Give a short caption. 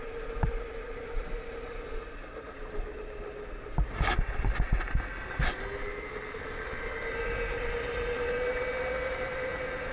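Electric motor of a custom electric Puch Maxi moped whining as it rides.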